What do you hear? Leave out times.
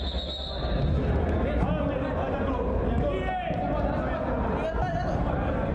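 Players and spectators shouting across a reverberant indoor five-a-side hall, with a few sharp knocks of the ball being kicked.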